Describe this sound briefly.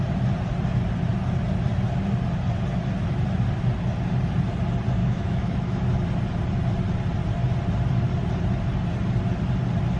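Steady low mechanical hum that does not change, with a faint higher tone running through it.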